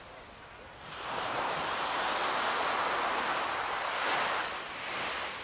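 Ocean surf: a wave swells up about half a second in, washes loudly for a few seconds, then draws back and fades near the end.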